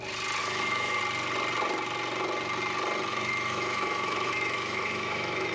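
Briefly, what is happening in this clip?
Central Machinery 16-inch scroll saw running at full speed.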